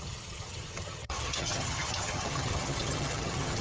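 Chebakia dough deep-frying in hot oil: a steady sizzling hiss with small pops, which turns suddenly louder about a second in.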